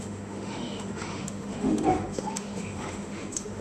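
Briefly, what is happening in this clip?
Background voices, children's among them, calling out now and then over a steady low hum.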